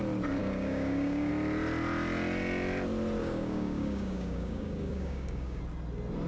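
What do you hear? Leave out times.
Third-generation Chevrolet Camaro engine heard from inside the cabin during an autocross run. The engine note climbs and drops repeatedly as the driver accelerates and lifts between corners.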